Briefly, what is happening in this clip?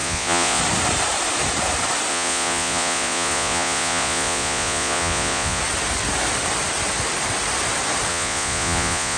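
Waterfall cascading and splashing down stepped rock ledges, a steady rush of falling water.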